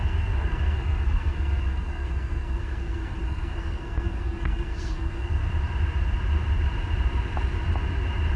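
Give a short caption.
Wind buffeting the camera's microphone in paraglider flight: a steady low rumble.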